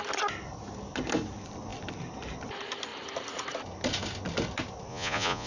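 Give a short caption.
Hand screwdriver driving screws through a screen door cross bar's end mount into the metal screen door frame: scattered small clicks and scrapes, irregularly spaced.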